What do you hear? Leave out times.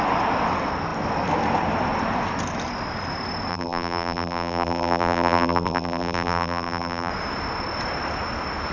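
Road traffic on a city street: vehicles passing one after another in swells.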